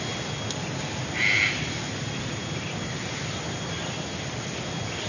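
A bird gives one short, harsh call about one and a half seconds in, over steady low background noise.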